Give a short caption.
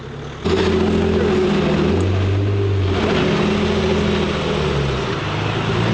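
Nissan Silvia S14 engine revving and accelerating as the car pulls away, its pitch rising and falling.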